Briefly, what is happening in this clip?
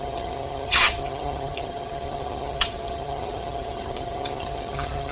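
A steady hum of several fixed tones in a small room, with scattered light clicks and knocks of things being handled or moved.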